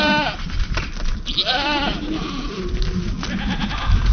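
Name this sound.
goat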